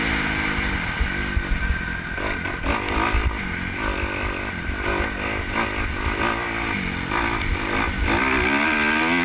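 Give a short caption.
Motocross dirt bike engine revving up and down, its pitch climbing and dropping again and again as the throttle opens and closes, with a few sharp knocks along the way.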